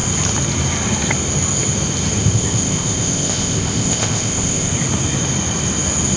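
Crickets chirring in a faint, continuous, steady high trill, with one short click just after the start.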